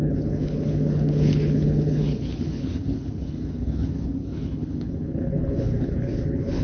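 A low steady rumble with a droning hum that stops about two seconds in.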